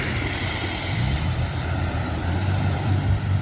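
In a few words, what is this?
waves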